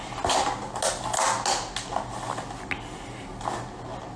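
Stiff clear plastic blister packaging of a trading card box crinkling and crackling in a person's hands: a handful of short crackles, most of them in the first two seconds and one more near the end.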